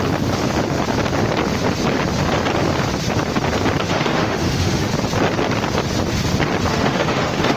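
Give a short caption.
Heavy rain and wind making a steady rushing noise, with wind buffeting the microphone. Under it runs the low drone of a 50-ton dump truck's diesel engine, labouring up a wet incline.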